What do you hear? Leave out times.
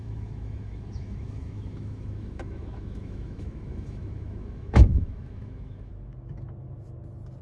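Honda Civic RS hatchback's 1.5-litre turbo four-cylinder idling with the air-conditioning compressor running, a steady low hum.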